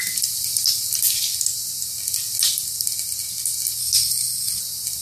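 A tadka of mustard seeds, cumin and curry leaves frying in hot oil and ghee in a pressure cooker, with freshly added peanuts and cashews: a soft hiss with scattered crackles and pops that dies down over the seconds. A sharp tap comes at the very start.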